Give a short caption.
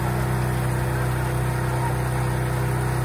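Small gasoline engine of a Frontier portable bandsawmill running steadily.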